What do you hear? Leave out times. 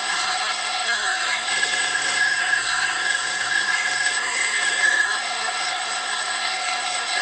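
Aérospatiale Gazelle helicopter in flight, heard from inside the cabin: its Astazou turbine and rotors make a steady, loud rushing drone with several high whining tones on top.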